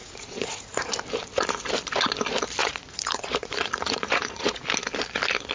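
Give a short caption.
Close-miked eating of a fried cream cheese ball: repeated crisp crunches from the fried shell and wet chewing.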